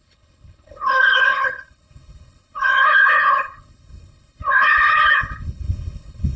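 Domestic cat meowing three times, each call long and drawn out, spaced about a second and a half apart. A low rumbling noise with a few knocks follows near the end.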